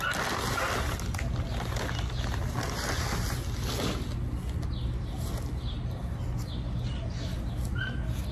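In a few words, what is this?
pouring compost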